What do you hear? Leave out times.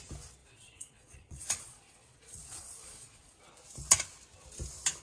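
Hands kneading a crumbly mix of date paste and ground nuts in a stainless steel bowl: soft squishing and rubbing with low thumps, broken by a few sharp clicks against the bowl.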